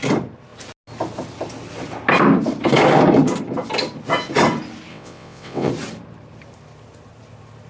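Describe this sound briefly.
Irregular clunks, knocks and scrapes of a front strut assembly being handled and fed up through the wheel well, with its top-mount nuts being started by hand.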